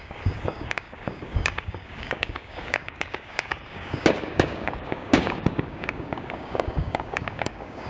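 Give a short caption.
Fireworks going off nonstop: a dense run of sharp bangs and crackling pops, one after another, some much louder than others.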